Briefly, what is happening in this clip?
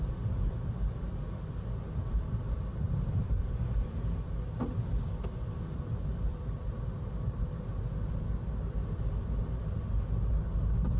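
Steady low rumble of a car in motion heard from inside the cabin: engine and tyres on a wet road.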